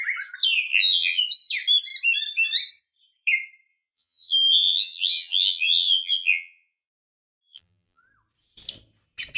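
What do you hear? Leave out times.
Female oriental magpie-robin (kacer) in breeding condition calling.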